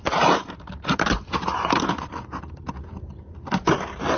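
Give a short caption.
Fingerboard tricks on an ice chest lid: a handful of sharp clacks as the small board and its wheels hit the lid, with short rough stretches of the wheels rolling between them.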